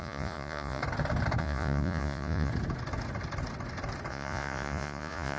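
Farm tractor's diesel engine idling steadily, running a little louder for a second or so about a second in.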